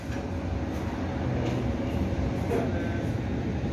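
Steady low background rumble of a room, with faint, indistinct voices.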